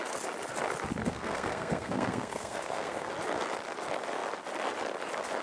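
Steady rustling and crackling of leafy brush brushing past a horseback rider on a narrow overgrown trail, with a couple of soft low thuds about one and one and a half seconds in.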